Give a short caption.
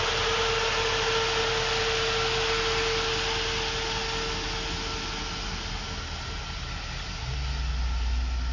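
1957 Chevrolet Bel Air's V8 idling steadily.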